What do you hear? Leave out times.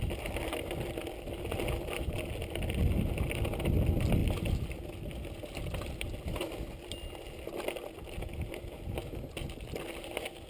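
Mountain bike descending a dirt singletrack: wind rumbling on the microphone over tyres crunching through dry leaves and gravel and the bike rattling over the bumps.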